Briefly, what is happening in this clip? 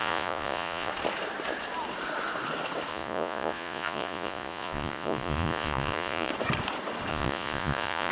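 Wind buffeting the microphone during a downhill ski run, with the hiss and scrape of skis sliding on packed snow.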